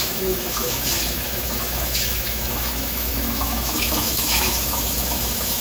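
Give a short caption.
Kitchen tap running into a sink, a steady rush of water with a few light clicks, turned on and off with a knock at either end.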